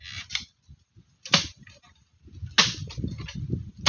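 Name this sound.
tool strikes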